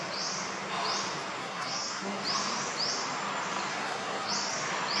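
Forest ambience: a short, high chirp that rises in pitch, repeated every half second to a second, over a faint steady hum.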